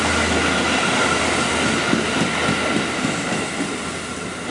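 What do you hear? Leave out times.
An EF65 electric locomotive hauling a Seibu 101 series train set runs through the station without stopping.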